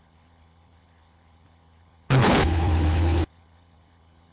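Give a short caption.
Steady electrical hum and high whine on a light aircraft's intercom audio, made of many steady tones.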